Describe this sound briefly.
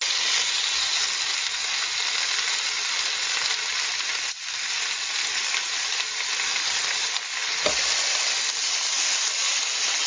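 Pork slices sizzling on a Korean barbecue grill plate: a steady hiss of meat and fat frying on the hot metal.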